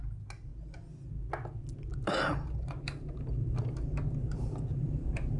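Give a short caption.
Light plastic clicks and knocks as copier drum-unit parts are handled and fitted together.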